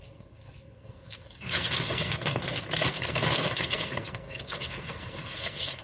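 Loud crackly rustling and clattering handling noise close to the microphone. It starts about one and a half seconds in and eases off near the end.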